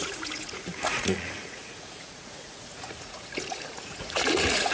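Hooked tambacu, a tambaqui–pacu hybrid fish, thrashing at the water surface: a few short splashes about a second in and a louder, longer splash near the end.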